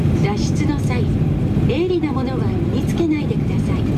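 Boeing 737-800 cabin noise while taxiing: a steady low rumble from the CFM56 engines at taxi power and the rolling airframe. Over it, the recorded safety announcement speaks in short phrases.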